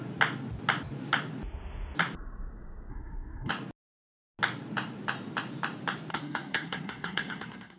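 Ping-pong ball bouncing on hard brick steps: sharp clicks about half a second apart, a short break about three and a half seconds in, then a run of bounces that come faster and faster and fainter until the ball comes to rest.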